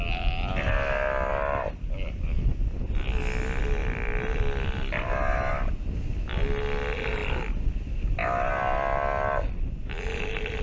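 Steller sea lion pup giving a series of drawn-out, roar-like calls, each about one to two seconds long with short gaps between them. The pitch wavers slightly within each call.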